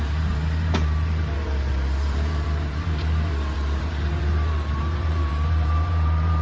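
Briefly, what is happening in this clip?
Bobcat 743 skid steer running under load as it scrapes and pushes dirt. The engine hum is steady, with a higher whine above it that wavers in pitch, and a few sharp knocks come through.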